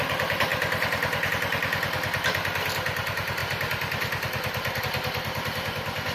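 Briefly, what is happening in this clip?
Kubota K75 two-wheel tractor's single-cylinder diesel engine running steadily with a fast, even beat of firing strokes while it hauls a trailer loaded with coconuts.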